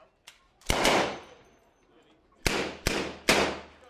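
Five single gunshots from WWII-era rifles and a light machine gun firing blanks, at irregular intervals, one about a second in and four close together near the end, each trailing off in an echo.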